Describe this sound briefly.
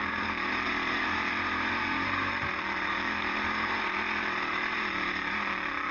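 Off-road engines running hard on a dirt trail.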